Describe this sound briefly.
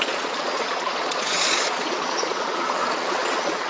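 Shallow trout river flowing over a stony riffle: a steady rush of water that swells briefly a few times.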